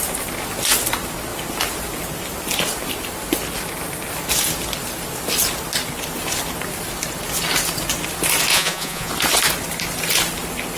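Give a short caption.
Footsteps crunching over dry leaves, twigs and gravelly debris, uneven in pace.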